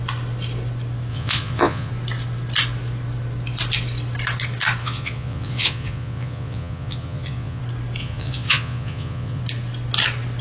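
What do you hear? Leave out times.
Irregular crisp clicks and crinkles of small paper pieces being handled, peeled and pressed onto a card, as release paper comes off adhesive foam pieces to pop up die-cut trees.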